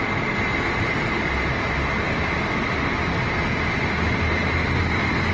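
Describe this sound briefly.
S-Bahn electric multiple unit moving along the platform and gathering speed.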